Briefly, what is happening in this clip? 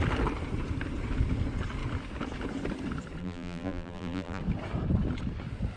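Mountain bike riding down a rough dirt trail: wind buffeting the camera microphone, with tyres crunching over dirt and rocks and the bike rattling over bumps.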